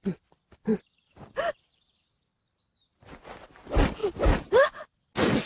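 Short wordless vocal sounds, gasps and sighs, then more voice-like sounds with sliding pitch, ending in a loud burst of noise lasting under a second near the end.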